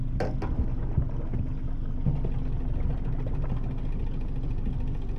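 Boat's outboard motor running steadily at trolling speed, a low even drone, with two sharp clicks about a second apart near the start.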